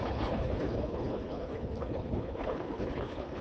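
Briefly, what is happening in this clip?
Bicycle on the move: a steady low rumble of tyres and air on the microphone, with scattered light clicks and rattles from the bike.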